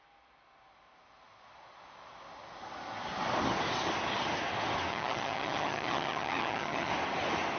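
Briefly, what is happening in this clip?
A Class 390 Pendolino electric train passes at speed.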